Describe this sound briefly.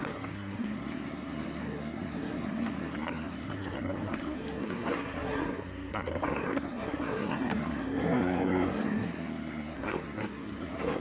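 ATV engine running steadily while riding a rough, muddy trail, with scattered knocks from the machine going over bumps.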